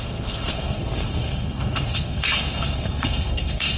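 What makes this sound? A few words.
insects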